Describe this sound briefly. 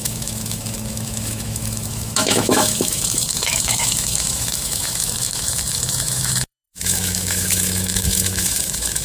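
Food sizzling steadily in hot oil in a wok while it is stir-fried, with a few sharp metal clinks from the spatula against the pan.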